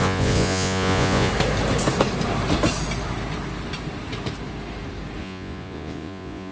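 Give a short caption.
RA2 diesel railbus passing at speed.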